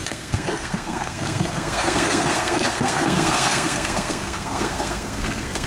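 Shallow stream water splashing and trickling as young Asian elephants wade in and dip their trunks, with a louder splash about three seconds in.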